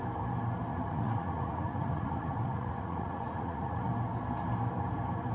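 Train driving simulator's running sound: a steady electric-train rumble and rail noise of running at speed, about 90 km/h, played through the cab's speakers.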